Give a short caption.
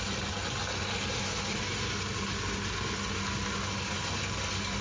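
Chicken wings sizzling in hot oil in a deep stainless-steel pot, with a few sharp metal clinks of tongs against the pot as pieces are added and turned.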